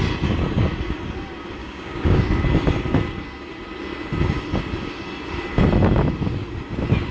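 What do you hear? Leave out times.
Jet aircraft noise on an airport apron.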